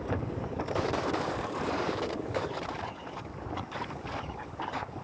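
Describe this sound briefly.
Wind buffeting the microphone of a moving motorcycle, a dense steady rush mixed with road and motor noise.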